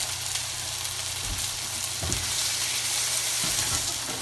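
Steady sizzling hiss of food frying in hot oil on the stove, with a low steady hum underneath and a couple of soft knocks.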